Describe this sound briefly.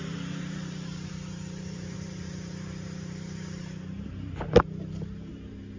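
1990 GMC Topkick fire truck's engine idling steadily.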